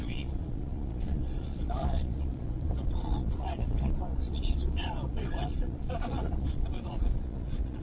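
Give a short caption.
Steady low road and engine rumble inside a car cruising at highway speed.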